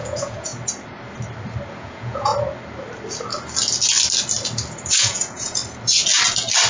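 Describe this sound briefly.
Trading-card packs and cards being handled.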